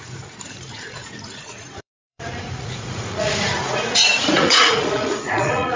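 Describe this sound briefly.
Fish curry in a clay pot bubbling and sizzling as it simmers down, with indistinct voices talking in the background.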